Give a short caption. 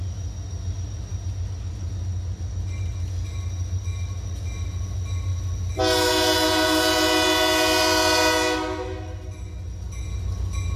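Maryland Midland diesel locomotives approaching, their low engine rumble growing louder as they near.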